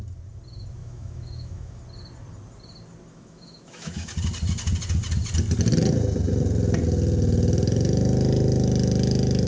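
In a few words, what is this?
motorcycle engine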